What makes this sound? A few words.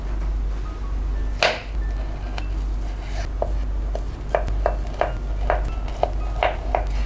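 knife chopping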